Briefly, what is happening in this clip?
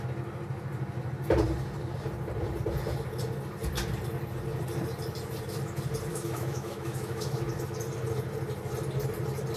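A steady droning hum with about half a dozen sharp knocks and clicks of pots, utensils and cupboard doors being handled.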